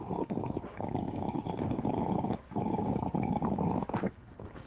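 Coffee being slurped loudly from a paper cup: two long slurps with a short break between them, ending about four seconds in.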